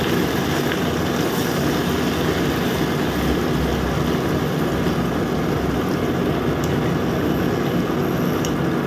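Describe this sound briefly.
Onion paste frying in hot mustard oil in a nonstick pan, a steady sizzle while it is stirred, with a few faint spatula taps on the pan.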